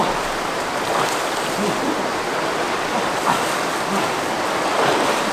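Steady rush of river water, with a few short calls heard over it.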